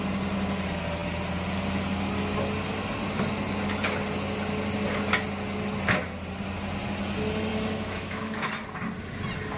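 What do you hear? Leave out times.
Hydraulic excavator's diesel engine running steadily.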